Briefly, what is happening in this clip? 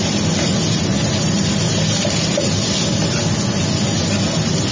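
Minced pork frying in a hot pan with garlic.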